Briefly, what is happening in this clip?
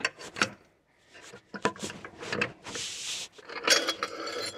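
Close rubbing and scraping with knocks and clinks: clothing brushing against the microphone while metal drivetrain parts, a splined gear shaft among them, are handled.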